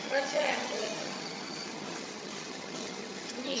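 Steady hiss of room noise with faint voices talking in the background, and a woman starting to speak near the end.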